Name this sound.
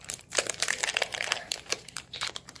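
foil wrapper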